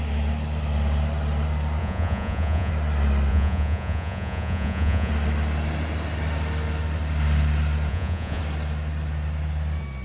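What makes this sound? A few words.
truck engine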